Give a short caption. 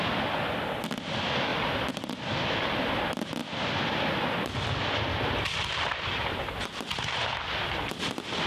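Daytime aerial fireworks: shell bursts and salutes banging in rapid succession over continuous crackling.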